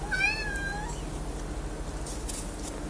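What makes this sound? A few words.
cat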